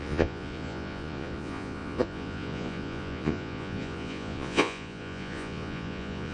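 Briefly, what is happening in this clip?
Steady rushing hum of a large stainless stockpot steaming on a gas range, broken by four sharp metal clinks of the pot and its lid being handled.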